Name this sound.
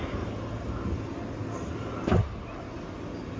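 roller coaster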